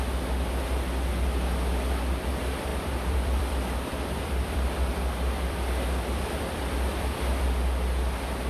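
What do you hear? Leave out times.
Steady low rumble under an even rushing hiss aboard a moving tour boat: engine, water and wind noise.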